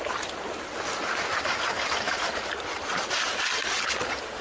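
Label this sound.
gold pan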